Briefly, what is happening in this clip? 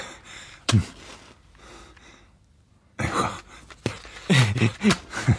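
A person's short sighs and grunts, in several separate bursts with quiet gaps between.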